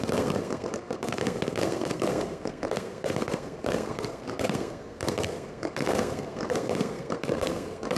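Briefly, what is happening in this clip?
Fireworks display.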